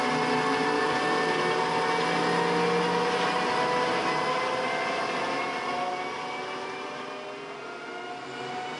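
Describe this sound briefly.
Style 410 CNC lathe spindle and chuck.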